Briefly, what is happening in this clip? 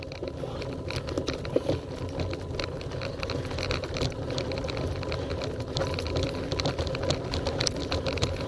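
Bicycle riding slowly over cobblestones: a constant rattling clatter of irregular knocks as the wheels jolt over the stones.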